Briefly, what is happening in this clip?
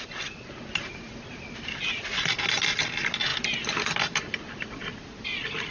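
Light metallic clicks and rattles with scraping in between, as a wood-burning pen is handled and settled into its wire stand, which keeps letting it fall.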